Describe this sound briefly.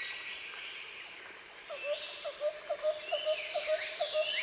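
Forest birdsong over a steady high insect drone.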